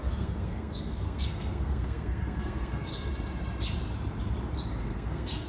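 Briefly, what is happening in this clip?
Small birds chirping.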